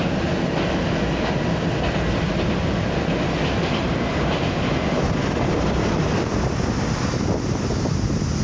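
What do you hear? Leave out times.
Train running along the rails, heard from inside the carriage: a steady rumble with wheel clatter.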